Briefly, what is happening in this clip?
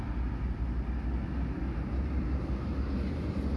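Heavy diesel engines of construction machinery running steadily.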